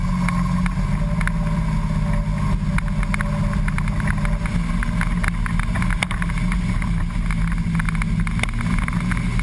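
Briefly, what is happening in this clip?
School bus engine running hard inside the cab, its pitch rising and falling, with the bus body rattling and knocking continually.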